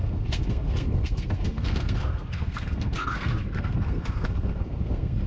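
A boat under way on open water: a steady low rumble with many irregular sharp knocks and slaps.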